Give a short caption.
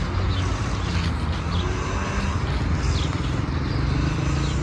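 Steady low rumble of distant road traffic, with a few faint taps and short high chirps over it.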